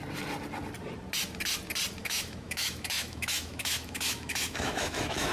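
Quick, regular hissing strokes, about three a second, from cleaning a wet vinyl highchair seat with soap and water, with two sharper strokes near the end.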